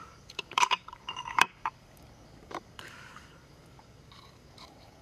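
A quick run of sharp clicks and clinks about half a second in, as a wooden stick works against a hard snail shell to pry the meat out, followed by a few softer taps.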